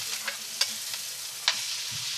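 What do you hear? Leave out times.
Food sizzling in oil in a frying pan while a spatula scrapes and taps the pan.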